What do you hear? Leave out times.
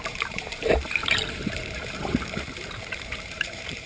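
Muffled underwater water noise picked up through an action-camera housing.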